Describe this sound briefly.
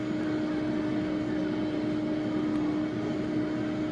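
A machine motor running steadily, a constant-pitched hum over a whooshing noise.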